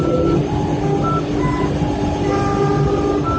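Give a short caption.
CNC wood lathe with a brush sanding unit running on a turned wooden spindle: a steady machine hum. Short high beeping tones at changing pitches come and go over it.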